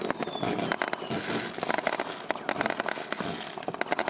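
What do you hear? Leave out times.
Many fireworks going off across a neighbourhood at once: a steady din of crackling and pops.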